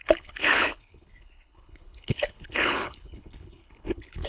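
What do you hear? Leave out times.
Urine being snorted up the nose from a cupped hand.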